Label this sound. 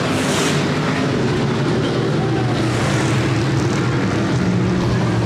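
race car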